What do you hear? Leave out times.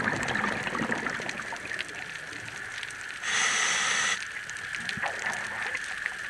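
Underwater sound with a steady high hum and scattered crackling clicks.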